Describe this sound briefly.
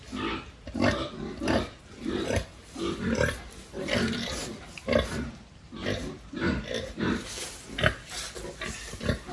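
Pig grunting steadily.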